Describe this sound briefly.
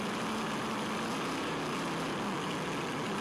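Tamiya Wild Willy 2 RC truck driving: its motor and geared drivetrain whine steadily under a constant rolling and wind noise, with the pitch shifting a few times as the speed changes.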